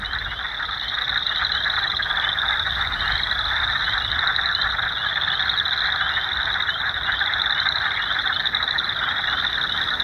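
A steady frog chorus at a spring pond. Spring peepers give high-pitched, repeated peeping. Chorus frogs give a trill that sounds like running a finger down a comb. Wood frogs add lower quacking calls.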